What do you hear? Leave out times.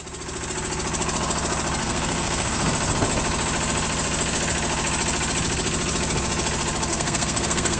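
A boat's engine on a bagang lift-net fishing boat running steadily with an even, rapid pulse.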